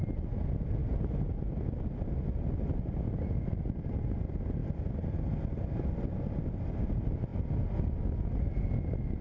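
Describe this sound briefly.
Motorcycle riding along at road speed.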